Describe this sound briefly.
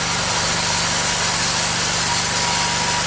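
Homemade band sawmill running steadily: its gasoline engine drives the band blade through a mesquite log on an easy first pass, an even engine drone under the hiss of the blade cutting.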